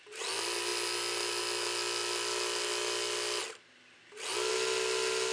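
Electric sewing machine running at a steady speed as it stitches a seam through thick fabric. It stops for a moment about three and a half seconds in, then starts again, winding up to speed each time.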